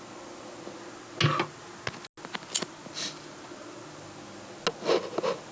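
Handling noise from a plastic fashion doll being held and turned close to the microphone: a few sharp clicks and knocks, about four in all, with soft rustling near the end, over a faint steady room hum.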